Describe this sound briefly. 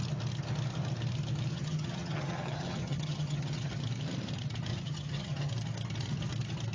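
Hot rod car engines running loudly at idle, a steady, rough exhaust note with rapid firing pulses that carries on without a break.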